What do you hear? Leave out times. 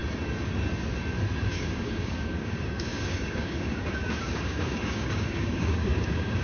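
Freight train of tank cars rolling past through a level crossing: a continuous heavy rumble of steel wheels on rail, with scattered clacks as the wheels pass over joints and a thin steady high tone throughout.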